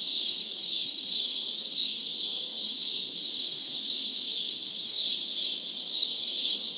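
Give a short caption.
A chorus of many cicadas calling from a tree, one steady, high-pitched buzzing drone that never breaks.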